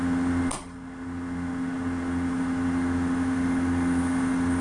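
Steady electrical hum with a strong low tone, broken by a single sharp click less than a second in, after which the hum drops away and slowly swells back.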